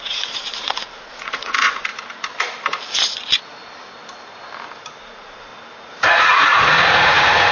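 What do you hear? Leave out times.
Keys and their tag rattling and clicking at the ignition of a 2012 Honda Silver Wing 600 ABS scooter.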